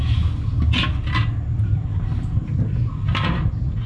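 A metal ladle stirring and scraping in an aluminium wok of simmering yellow fish broth. It makes a few short scrapes over a steady low hum.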